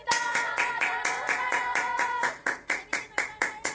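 One person clapping their hands steadily, about six claps a second. Under the claps a held tone runs for the first half and then stops, and the claps stand out more after that.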